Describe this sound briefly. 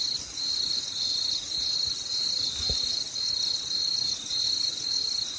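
Crickets chirping.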